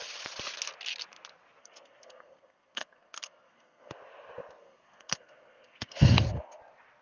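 A hand scrabbling in loose garden soil and rustling sweet potato vines while digging out a sweet potato, with scattered small crackles and clicks. A single loud, heavy thump comes about five and a half seconds in.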